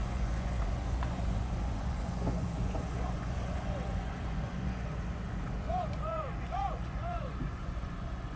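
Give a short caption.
Fishing boat's inboard engine idling steadily.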